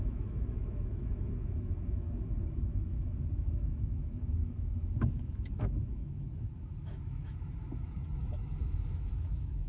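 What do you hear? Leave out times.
A car driving slowly through town: steady low rumble of engine and tyres on the road.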